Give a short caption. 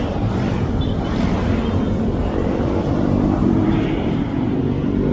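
Garbage truck's engine idling steadily close by, with street traffic around it.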